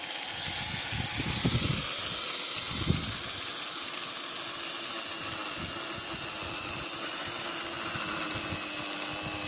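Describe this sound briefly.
Handheld electric stone cutter running and cutting into a stone slab, a steady high whine.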